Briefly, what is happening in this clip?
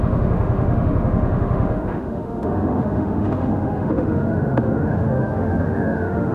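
Harley-Davidson Sportster S's Revolution Max 1250 V-twin on its stock exhaust running under way.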